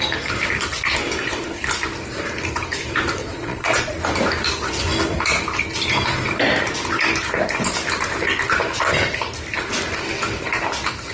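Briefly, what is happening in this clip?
Small dog eating from a china plate: faint, irregular wet chewing and licking, with scattered sharp clicks of teeth and food.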